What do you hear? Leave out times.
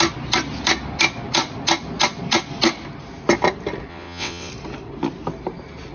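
Claw hammer driving a nail into a softwood batten.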